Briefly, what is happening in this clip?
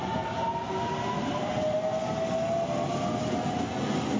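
JR Kyushu 813 series electric train accelerating away, its traction motors whining in several tones that rise in pitch together, over growing rumble and clatter of wheels on the track.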